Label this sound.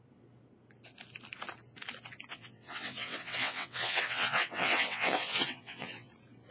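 foil wrapper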